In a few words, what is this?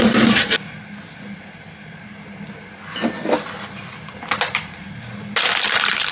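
plastic packaging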